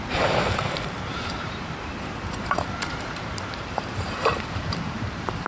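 Ash and embers spilling and scattering as a metal lid heaped with hot coals is lifted off a pizza pan, a soft rustle lasting about a second, followed by four sharp clicks spread through the rest.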